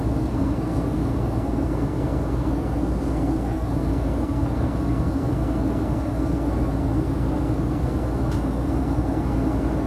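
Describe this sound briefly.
Steady cabin noise of a Boeing 737-800 in flight on approach: the CFM56-7B engines' hum blended with rushing airflow, a strong low drone under a few faint thin steady tones.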